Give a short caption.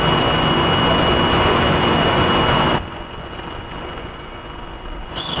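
F.P.T. Ronin machining center drilling dowel holes in hard material with a through-coolant drill on a multi-axis head, run at half speed and feed.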